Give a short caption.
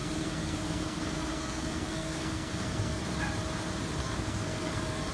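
Hydraulic cloth-friction car wash tunnel running: rotating cloth brushes slapping the car and water spraying over a steady machinery hum.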